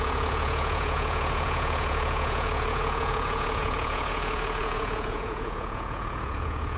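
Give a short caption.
Diesel engine of a 1996 Freightliner FL70 truck running steadily.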